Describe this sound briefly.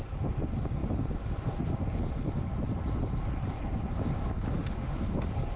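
Wind noise buffeting the microphone of a rider-worn camera on a road bike going downhill at speed, a steady low rumble and rush of air.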